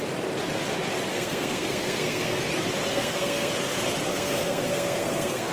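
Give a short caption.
Steady background din of a busy exhibition hall, with model trains running along the layout's track.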